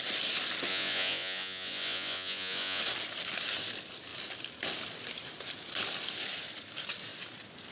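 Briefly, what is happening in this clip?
Leaves and twigs of an ackee tree rustling and crackling as a climber moves through the branches picking fruit.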